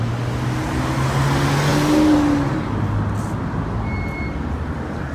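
A car passes by on the street, its engine and tyre noise building to a peak about halfway through and then fading away.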